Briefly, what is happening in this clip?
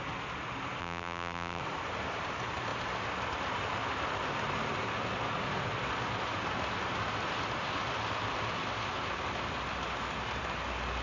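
Hornby OO gauge model trains running on the layout: a steady rolling hiss of the coach and wagon wheels on the track, with the whir of the locomotive motors.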